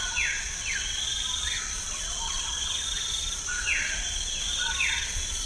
20181201 early morning
Early morning in summer. Forest birdsong, crickets and cicadas. South-eastern Queensland
bird, birds, birdsong, cicadas, field-recording, forest